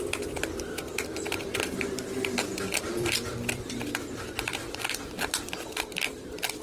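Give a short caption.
Utility knife blade scraping and nicking the edges of small holes in a thin plastic cup, trimming them neat: a rapid, irregular run of small clicks and scrapes.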